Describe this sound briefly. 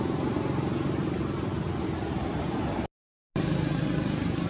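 Steady outdoor background of motor traffic, a low engine drone that slowly rises and falls under a haze of noise.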